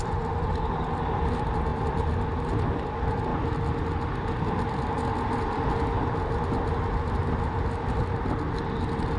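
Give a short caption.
Riding noise from a Rawbike electric bike on the move: wind on the microphone and tyre rumble, with a steady hum.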